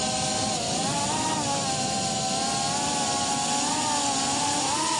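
FPV quadcopter's electric motors and propellers whining continuously, the pitch wavering with throttle, dipping briefly about five seconds in and then climbing back up.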